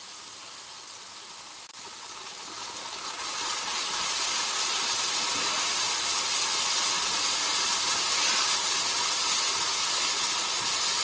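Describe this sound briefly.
Oyster mushrooms and sliced onion sizzling in oil in a frying pan.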